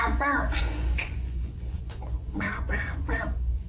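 A woman's voice making short wordless sounds, one group at the start and another about two and a half seconds in, with a few sharp clicks and a steady low hum underneath.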